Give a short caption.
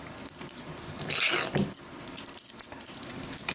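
Long steel machine screws being drawn out of a linear actuator's metal housing and clinking against each other in the hand: scattered light metallic clicks and jingles, several of them ringing briefly.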